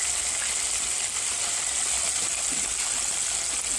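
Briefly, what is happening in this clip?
Floured chicken breast pieces deep-frying in hot oil, a steady sizzling and bubbling with a few faint crackles.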